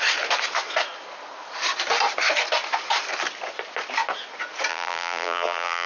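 Cardboard template being handled and laid into a cut-out in a van's rusty steel floor: a run of small clicks, taps and rustles, with a longer scrape near the end as it slides into place.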